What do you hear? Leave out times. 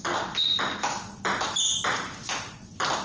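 Table tennis rally during chopping practice.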